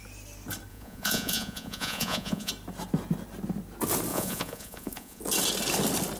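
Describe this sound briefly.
Rummaging in a wooden chest.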